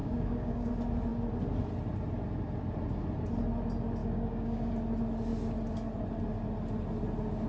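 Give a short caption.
Mercedes-Benz O530 Citaro city bus driving, heard from inside the passenger cabin: the engine runs steadily.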